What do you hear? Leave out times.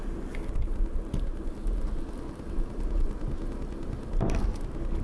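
Red-hot kitchen knife sizzling and crackling as it melts down through a soft-plastic frog lure.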